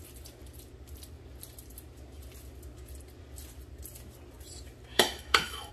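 A metal spoon spreading apple pie filling over dough with faint, soft scrapes, then two sharp clinks close together near the end as the spoon strikes the rim of a ceramic bowl while scooping more filling.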